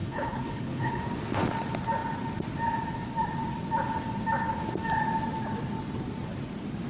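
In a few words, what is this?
hunting horn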